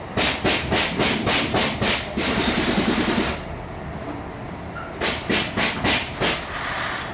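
Automatic seedling replug machine running: its pneumatic gripper head gives a quick run of short sharp air hisses, then a steady hiss of about a second, then another run of short hisses, over a steady machine rumble.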